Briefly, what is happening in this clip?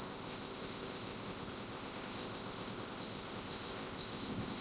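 Cicadas buzzing in chorus: a loud, steady, high-pitched drone with a faint pulsing texture.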